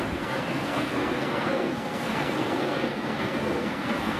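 Evinrude outboard motor running steadily as a center-console boat passes close by, mixed with the rush of its wake.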